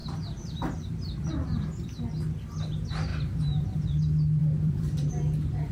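Small birds chirping in quick, high, repeated notes, faint, over a steady low hum that grows louder about four seconds in.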